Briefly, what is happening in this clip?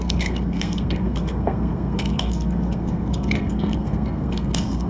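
Toy poodle gnawing a stick chew treat.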